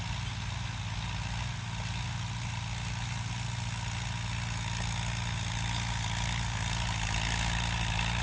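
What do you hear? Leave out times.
Vintage Allis-Chalmers tractor engines (a D14 and a CA) running steadily as they work a plowed field, the D14 pulling field drags and the CA a rear blade.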